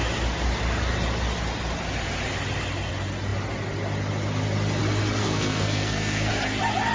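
An engine running steadily with a low hum.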